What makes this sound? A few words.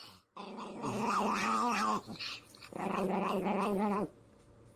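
dog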